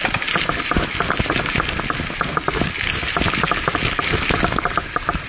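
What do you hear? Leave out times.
Scott Aspect hardtail mountain bike riding fast down a dirt singletrack: tyres running over the dirt and the bike rattling over roots and bumps, a dense, continuous run of small clicks and knocks over a steady rushing noise.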